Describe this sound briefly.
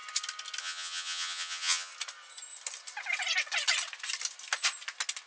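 Rapid clicking and rattling of metal parts and tools with a few short squeaky falling glides, as a worn mower engine is unhooked and lifted out on a hoist. The sound is thin and high, with no low end.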